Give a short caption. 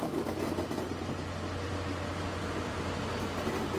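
JNR Class DE10 diesel-hydraulic locomotive hauling a train of passenger coaches slowly past at close range: a steady low engine drone over the rumble of the wheels on the rails.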